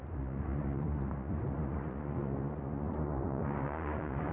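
Simulated volcanic eruption from a model Vesuvius: a steady low rumble, with a hissing rush swelling up about three and a half seconds in.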